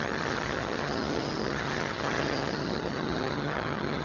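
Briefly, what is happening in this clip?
Wind rushing over the onboard camera of a radio-controlled model airplane in flight.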